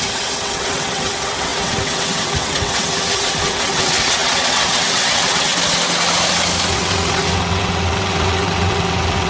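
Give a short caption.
Wacker Neuson CRT60-74LX ride-on power trowel running as it is driven, a steady engine note with a whine.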